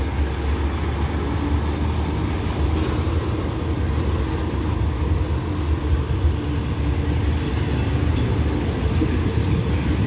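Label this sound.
train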